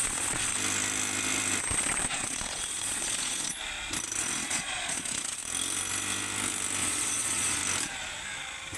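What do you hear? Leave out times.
Handheld jackhammer hammering rock and concrete in the floor of a trench, running in long stretches and stopping briefly a few times.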